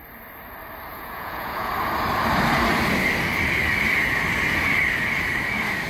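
Amtrak Acela Express high-speed trainset approaching and passing at speed: the rush of wheels on rail and moving air builds over the first two to three seconds, then holds loud as the power car goes by, with a steady high whine running through it.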